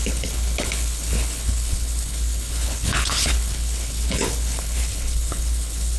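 Chef's knife cutting Brussels sprouts on a cutting board: a few sharp, unevenly spaced knife taps on the board, over a steady low hum.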